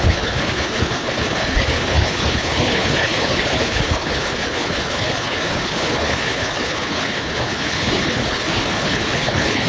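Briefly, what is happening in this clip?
Hurricane Beryl's wind and heavy rain.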